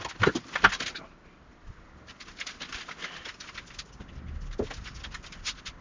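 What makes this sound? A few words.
marker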